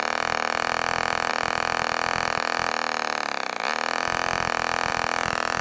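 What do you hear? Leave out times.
Super Hurricane 24 two-stroke spark-ignition model engine running steadily, driving a 10x6 wooden prop.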